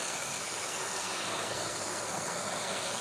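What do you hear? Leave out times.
Hughes 500 helicopter flying close by.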